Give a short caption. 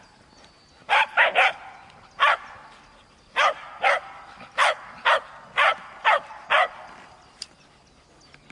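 A dog barking.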